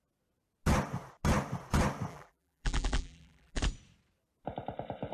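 Bursts of rapid automatic gunfire. About half a second in, four short bursts come in quick succession, and near the end a longer, duller stream of fast shots follows.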